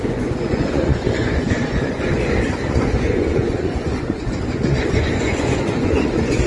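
Double-stack intermodal freight train's loaded well cars rolling past: a steady rumble of steel wheels on rail with clickety-clack over the rail joints.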